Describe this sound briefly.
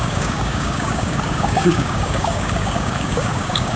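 Water running and trickling over stones in a shallow stream, a busy splashing flow with many small ticks.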